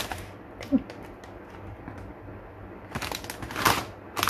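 Foil-lined potato chip bag crinkling as it is gripped and handled, in irregular crackly bursts. The bursts are sparse at first and grow thicker and louder in the last second and a half.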